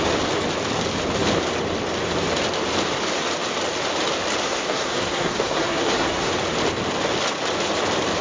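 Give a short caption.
Steady hiss of rain and road noise heard from inside a car driving in the rain.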